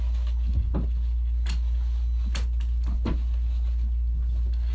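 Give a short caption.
Scattered light clicks and knocks of things being handled, over a steady low hum.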